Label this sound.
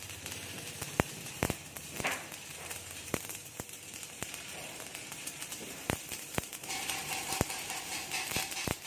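welding arc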